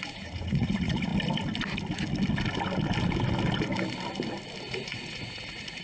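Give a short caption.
Scuba diver's regulator breathing underwater.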